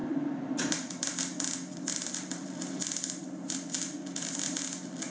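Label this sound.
welder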